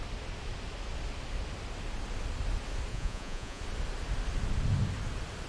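Wind buffeting the microphone in uneven gusts, a low rumble that swells loudest about five seconds in, over a steady hiss.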